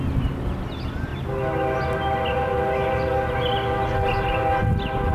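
Locomotive air horn sounding one long blast of about four seconds, a chord of several steady tones, starting a little under one and a half seconds in. Faint bird chirps continue underneath, and gusts of wind buffet the microphone near the end.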